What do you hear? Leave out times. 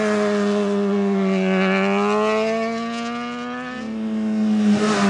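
Sport motorcycle engines running hard through a tight corner, one bike after another. Each engine's pitch dips as the bike slows into the bend and climbs again as it accelerates out.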